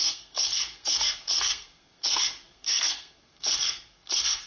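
RC car's steering servo whirring in short bursts as the steering is flicked back and forth, about eight times, most bursts in two quick parts. It responds without delay.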